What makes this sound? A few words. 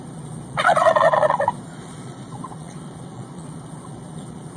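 turkey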